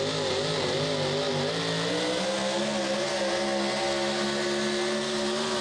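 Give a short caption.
A four-wheel-drive pulling truck's supercharged engine runs at full throttle through a pull.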